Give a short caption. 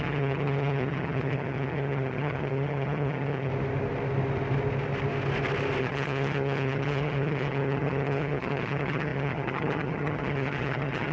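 Motorcycle engine running at a steady, unchanging pitch while cruising, over a constant rush of wind and road noise.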